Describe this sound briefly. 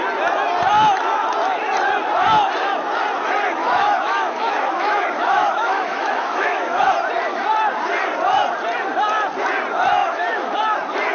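A very large crowd of people shouting and cheering together, many voices overlapping in a loud, steady roar.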